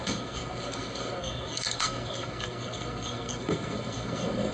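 Sharp clicks and knocks of an aluminium beer can being handled at a bar's cooler well and set on the wooden bar top, with a loud quick double click about two seconds in.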